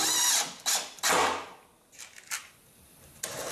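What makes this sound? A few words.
drill press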